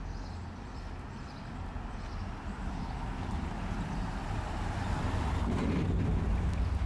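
A motor vehicle approaching and passing on the street, its engine and tyre noise building to a peak about six seconds in and then easing off over a steady low traffic rumble.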